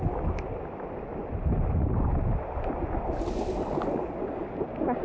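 Water sloshing and splashing as someone wades through a flooded rice paddy, under a low wind rumble on the microphone that swells about two seconds in.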